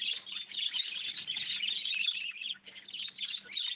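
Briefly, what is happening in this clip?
A flock of budgerigars chattering and chirping all together, a dense, continuous warble of many birds at once, dropping off briefly a couple of times.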